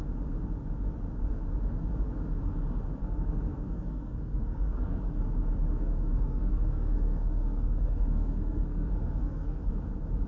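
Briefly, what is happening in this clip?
Steady low rumble of road and engine noise inside a moving car, picked up by a windshield dashcam's microphone while driving at road speed.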